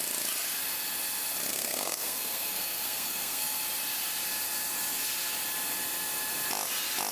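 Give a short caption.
Double-column CNC machining center milling metal with an indexable-insert face mill.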